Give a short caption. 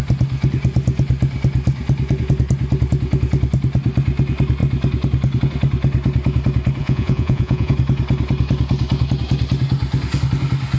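Yamaha Y15ZR 150 cc single-cylinder four-stroke motorcycle fitted with a UMA Racing exhaust: a few key clicks at the ignition.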